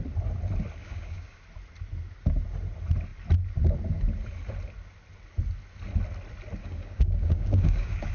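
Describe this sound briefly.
Canoe running fast, choppy river water.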